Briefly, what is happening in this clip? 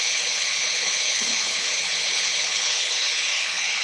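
Steam hissing steadily around a steam-operated mawa (khoya) making kettle.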